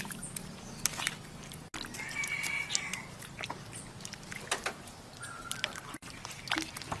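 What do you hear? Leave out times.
Domestic chickens calling.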